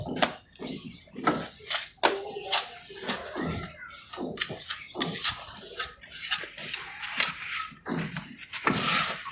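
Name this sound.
plastering trowel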